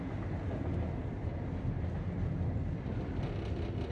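Steady low rumble of the Indian Pacific passenger train running, heard from inside the carriage, with a few faint ticks.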